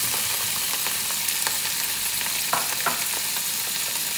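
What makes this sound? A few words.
frying food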